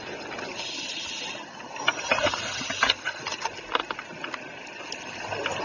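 Muffled underwater sound of scuba divers' exhaled bubbles, with a cluster of sharp clicks and knocks about two seconds in as a diver handles the camera rig, and a swell of bubbling near the end.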